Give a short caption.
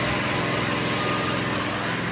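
Small engine-driven pressure washer running steadily, with the hiss of its spray jet hitting the floor, and a few sharp clicks or knocks.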